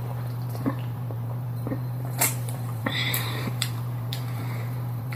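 A person sipping and swallowing an energy drink from an aluminium can: a few faint, short mouth and can-handling sounds over a steady low hum.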